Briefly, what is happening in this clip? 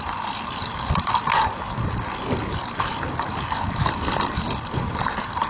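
Mountain bike rolling fast down a dirt trail: the tyres rumble and rattle over the rough ground, with a steady high buzz and a few sharp knocks.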